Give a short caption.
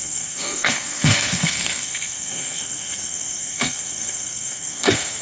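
A dodos, a chisel blade on a pole, chopping into the frond bases and fruit bunch stalk of an oil palm: about nine sharp, irregularly spaced strikes. A steady high insect chirring runs underneath.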